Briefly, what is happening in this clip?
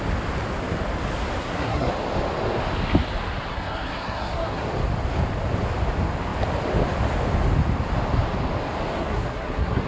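Ocean surf breaking and washing against a rocky lava shoreline, with wind buffeting the microphone in a steady low rumble.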